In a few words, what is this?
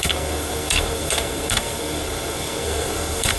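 keyboard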